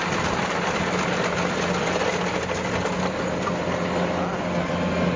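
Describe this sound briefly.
Kubota DC-93 rice combine harvester running while harvesting: its diesel engine holds a steady hum under the continuous clatter of the threshing machinery and tracks.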